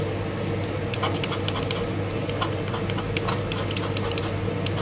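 Knife blade scraping a soft pastel stick, shaving pastel powder onto paper: quick, irregular scratchy ticks starting about a second in, over a faint steady hum.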